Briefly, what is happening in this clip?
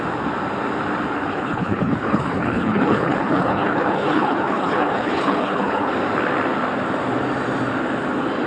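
The 1960 MGA 1600 Roadster's four-cylinder engine and exhaust giving a steady drone as the car drives around at low speed.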